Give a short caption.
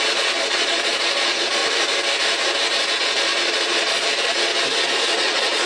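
Ghost-box (spirit box) app putting out steady rasping static with a slight flutter as it sweeps.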